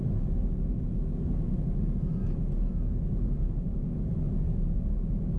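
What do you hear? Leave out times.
Steady low rumble of a car's engine and tyres on the road surface while driving, heard from inside the cabin.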